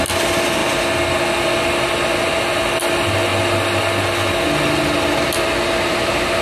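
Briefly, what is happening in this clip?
3D printer auto bed leveling with a BLTouch probe.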